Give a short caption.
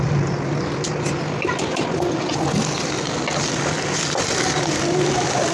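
A spatula stirring macaroni and grated cheese in a nonstick pan, clicking and scraping against the pan at irregular moments over a steady low hum.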